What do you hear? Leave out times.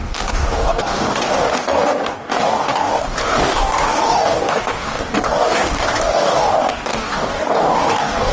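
Skateboard wheels rolling over the concrete of a skatepark bowl, with sharp clacks now and then as the board and trucks strike the surface.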